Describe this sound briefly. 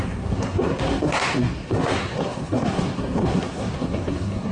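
Kicks and gloved punches landing in a sparring bout: a series of sharp slaps and thuds at irregular intervals, several of them loud, over the scuff of bare feet on the cage mat. Voices call out in the background.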